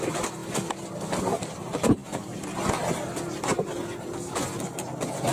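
Footsteps crunching and rustling through dry fallen leaves, irregular crunches with one sharper crackle about two seconds in.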